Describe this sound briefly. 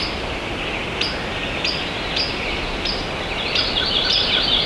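Outdoor ambience of small birds: many short, high chirps over a steady high hiss, with a few trilled songs rising out of it now and then.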